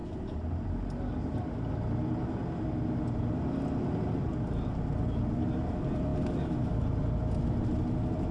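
Mercedes-Benz O 530 G Citaro G articulated bus with a ZF automatic gearbox, its diesel engine pulling away and working harder, growing louder. The engine note rises and dips in pitch as the bus picks up speed.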